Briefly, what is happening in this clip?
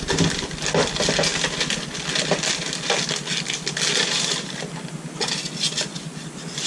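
A clear plastic packaging bag crinkling and rustling as a plastic card shuffler is unwrapped, broken by sharp knocks of hard plastic and a folding knife against a tabletop.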